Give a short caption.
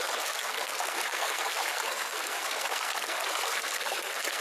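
Shallow stream flowing and babbling over rocks and pebbles, a steady rush with fine trickling and splashing detail.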